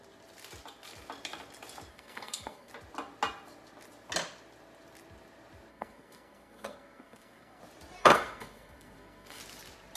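Kitchen clatter from pots and utensils being handled: scattered light clicks and knocks, then one loud clank about eight seconds in, as a stainless steel pot is set down on the counter.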